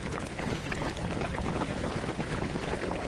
Tausendfüssler - heima®t Talfinger Uferstrasse Einsteinmarathon
Die Läufer des Einsteinmarathon 2014.
heima®t - eine klangreise durch das stauferland, helfensteiner land und die region alb-donau
Ulm, Germany